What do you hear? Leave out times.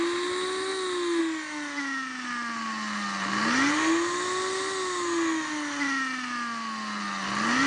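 Ninja Chef blender chopping ginger root.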